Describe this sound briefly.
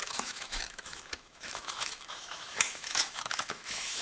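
Parchment baking paper crinkling and rustling as hands unclip and work the ring of a springform cake pan loose, with a few sharp clicks.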